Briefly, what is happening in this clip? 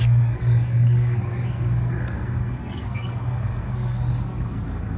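Outdoor ambience: faint, scattered bird chirps over a low, steady hum.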